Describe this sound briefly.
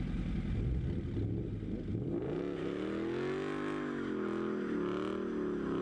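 Ford Mustang's engine revving up and down repeatedly as the car spins its rear tyres in a burnout.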